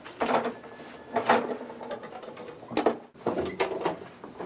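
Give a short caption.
Metal shock-absorber parts handled and set down on a wooden workbench: irregular knocks, clinks and scraping.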